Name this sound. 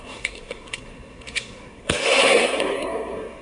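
pistol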